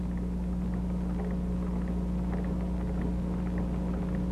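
Steady low electrical hum with faint, scattered ticks and crackle, the background noise of an old film soundtrack with no other sound event.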